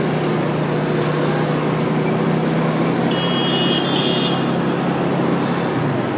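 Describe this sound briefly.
Small 50cc scooter engine running steadily while riding, under road and wind noise, with the sound of surrounding city traffic.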